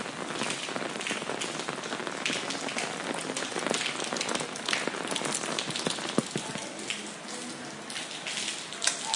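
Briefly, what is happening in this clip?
Rain falling on an umbrella canopy and splashing onto the ground: a dense, steady hiss of many fine drop hits.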